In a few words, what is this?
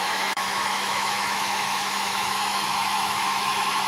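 hair dryer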